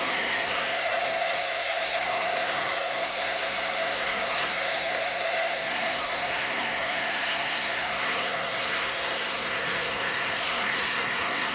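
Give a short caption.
A 4-8-2 colliery steam locomotive and its coal wagons rolling slowly past, with a steady hiss of escaping steam.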